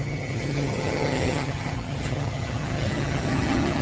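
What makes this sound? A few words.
vehicle engine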